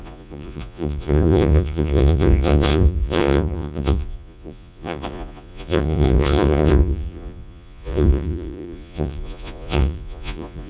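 Rear bench seat of a Chevrolet Silverado 2500HD crew cab being worked loose and shifted by hand: its metal frame and brackets clunk, rattle and creak in three bouts of handling, about one, five and eight seconds in.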